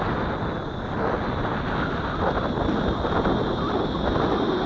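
Strong wind buffeting the camera's microphone: a steady, loud rumbling rush.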